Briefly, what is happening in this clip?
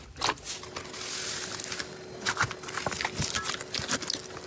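Hands squeezing, pressing and stretching glossy slime in a bowl: a quick run of sticky squelches, small pops and crackles from air bubbles caught in the slime.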